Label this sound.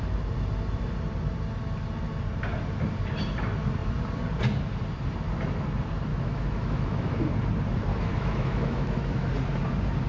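diesel engine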